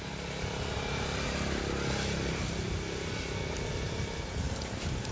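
A motor vehicle engine, most like a motorcycle's, running nearby as a steady low rumble that swells about one and a half seconds in.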